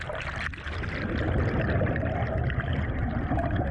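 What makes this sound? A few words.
underwater bubbles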